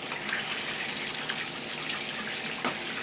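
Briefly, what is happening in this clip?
Kitchen sink tap running with water splashing during fish cleaning.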